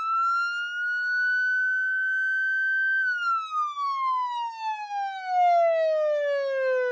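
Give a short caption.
Police siren in a slow wail, sounding as a countdown timer's alarm at zero.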